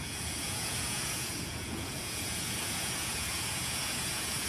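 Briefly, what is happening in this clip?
Miniature railway diesel locomotive running and moving its train slowly out of the shed.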